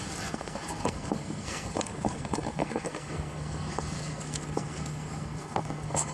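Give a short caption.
Irregular small clicks and light knocks, coming in clusters, as live mud-covered fish shift and flap against the slats of a bamboo fish trap.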